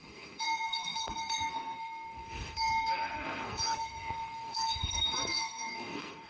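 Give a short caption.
Metal bell on a grazing sheep clanking in about four bursts of ringing, with short pauses between them as the animal moves and feeds.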